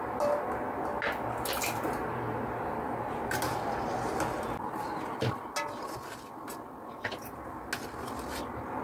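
Hot strawberry jam being ladled with a metal ladle from a metal pot through a plastic funnel into a glass jar: soft squishing and dripping of the jam, with sharp light clinks of the ladle against the pot and jar, the loudest about five seconds in.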